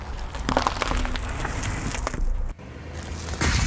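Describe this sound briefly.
A car tyre slowly rolling over and crushing objects in a string of short clips.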